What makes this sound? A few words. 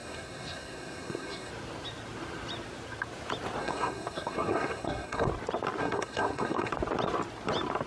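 footsteps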